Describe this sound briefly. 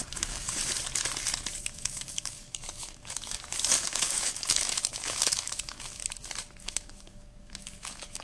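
Clear plastic bag crinkling as it is opened and handled, with small metal fishing swivels clicking and clinking as they spill into a hand.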